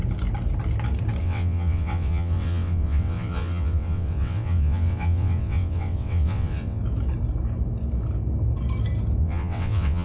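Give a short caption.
Wire whisk beating a runny cake batter in a glass mixing bowl by hand: a steady run of quick clinks and scrapes against the glass, over a steady low hum.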